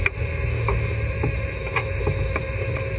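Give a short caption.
Historic Alfa Romeo race car's engine idling steadily, heard from inside the cabin.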